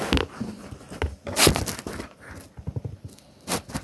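Scattered knocks and rustles from a phone camera being handled, with a sharp knock about one and a half seconds in and another near the end.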